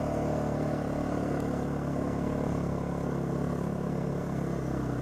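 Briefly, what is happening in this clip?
ATV engine running steadily under load, loud and close to the microphone, as it climbs uphill carrying a heavy load.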